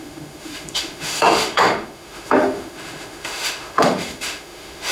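A half-length of PVC conduit being handled and turned over on a metal table saw top, giving a few hollow plastic knocks and clatters with short rings. The loudest come in quick pairs about one and a half seconds in, then single knocks at about two and a half and four seconds.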